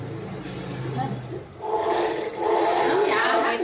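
Indistinct voices over a steady low hum and a rushing background noise; the voices grow louder and clearer about halfway through.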